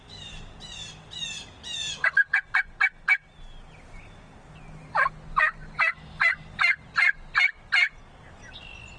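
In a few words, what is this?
turkey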